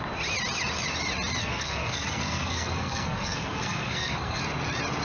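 Birds chirping, with faint clicking and crunching that fits a 1/18 mini rock crawler, running a stock FMS FCX24 130 brushed motor, picking its way over stones.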